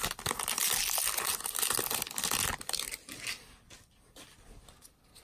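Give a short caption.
A Magic.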